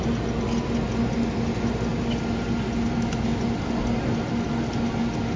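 Hotteok frying in oil on a flat iron griddle: a steady sizzle with a few faint ticks, over a steady low hum.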